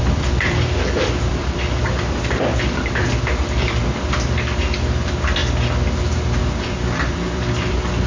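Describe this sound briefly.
A utensil stirring cheese sauce in a pot, with irregular clicks and knocks against the pot over a steady low hum, as shredded Monterey Jack is worked in and melts.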